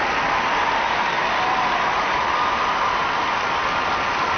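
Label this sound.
crowd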